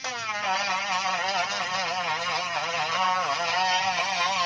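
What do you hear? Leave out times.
Small handheld rotary tool with a drum bit grinding the frayed edge of a carbon fibre panel: a high motor whine whose pitch wobbles constantly as the bit bites the edge.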